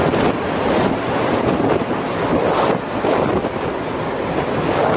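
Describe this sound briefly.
Wind on the microphone: a continuous rushing noise that swells now and then.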